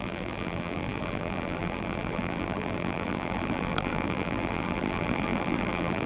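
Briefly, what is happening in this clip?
WashTec Mark VII touchless car wash spraying the car, heard from inside the cabin: a steady rushing of water jets on the body and glass.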